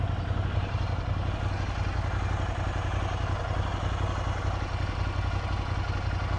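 Motorcycle engine running steadily at low revs as the bike rolls slowly, a constant low hum.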